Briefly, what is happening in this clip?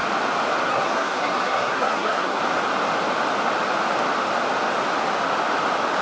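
Floodwater pouring over Tallowa Dam's wall and churning in the deep, turbulent pool below: a steady, heavy rushing of water. The dam is overtopping in major flood, about 2.7 m above its crest.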